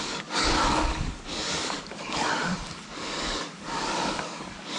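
A person breathing hard and close, about one breath a second, while hiking over rough ground.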